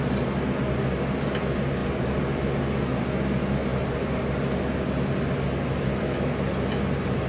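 A steady mechanical hum with hiss, from a machine running, with a few faint light ticks scattered through it.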